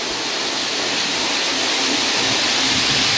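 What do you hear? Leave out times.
Roco H0 model trains running on the layout's track: a steady rushing noise of wheels and motors that grows gradually louder as they come nearer.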